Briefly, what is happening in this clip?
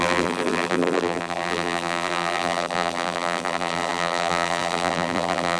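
Kubota DC-105X combine harvester running while it harvests rice, a steady engine and machinery drone.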